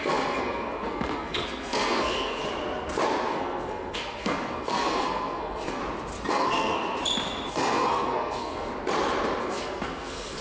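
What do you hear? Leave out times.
Tennis balls struck by rackets and bouncing on an indoor hard court during a baseline rally.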